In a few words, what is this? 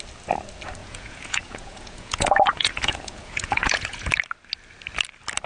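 water splash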